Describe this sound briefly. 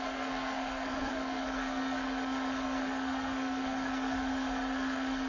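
Handheld hot-air blower running steadily on its low setting: a constant fan whir with a steady hum under it, drying freshly applied shoe paint.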